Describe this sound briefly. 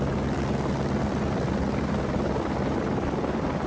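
Helicopter rotor and engine running steadily, heard up close from on board as it hovers low over water: a loud, even rushing noise with a steady low drone underneath.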